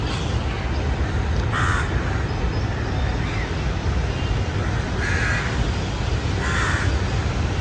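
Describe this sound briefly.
Crows cawing.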